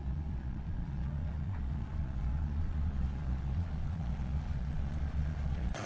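Speedboat engine running steadily, a deep even engine sound as the boat moves across the lagoon. Near the end it cuts suddenly to the higher, hissing whine of turboprop aircraft engines.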